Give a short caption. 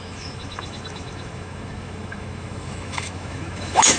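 Low, steady murmur of a hushed golf gallery.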